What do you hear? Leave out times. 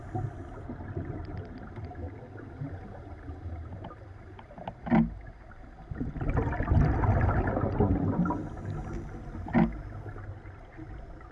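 Scuba diver breathing through a regulator underwater.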